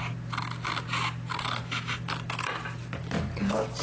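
Scissors snipping through thin cardstock in a quick run of short cuts, trimming a narrow strip off the edge of the sheet.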